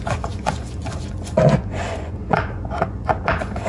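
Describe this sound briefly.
Scattered, irregular clicks and knocks of a screwdriver taking out the screws on the back of an old trolling motor receptacle and of its wires shifting against the panel, over a steady low hum.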